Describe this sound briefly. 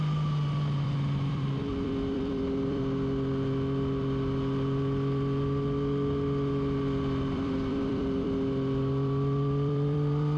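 Motorcycle engine at speed under a steady rush of wind, recorded from the rider's position.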